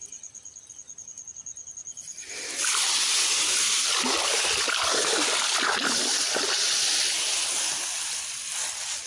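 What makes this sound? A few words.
wading footsteps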